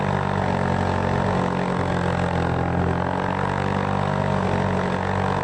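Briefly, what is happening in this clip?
An all-terrain vehicle's engine running steadily under load, its revs rising and falling in steps several times.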